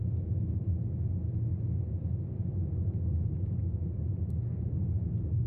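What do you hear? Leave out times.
Steady low rumble of a car driving, its engine and tyres heard from inside the cabin.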